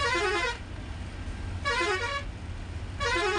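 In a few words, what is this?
bus horn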